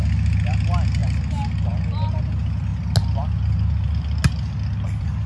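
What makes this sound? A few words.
volleyball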